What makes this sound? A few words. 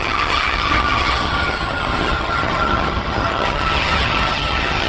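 airplane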